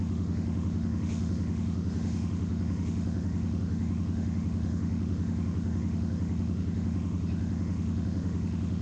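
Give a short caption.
A steady low motor hum that holds one level and pitch throughout, with no rise or fall.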